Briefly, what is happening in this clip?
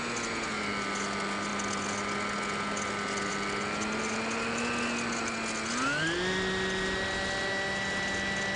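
Electric motor and propeller of an E-flite Sbach 342 3D micro RC plane, heard from a camera on the plane, whining steadily.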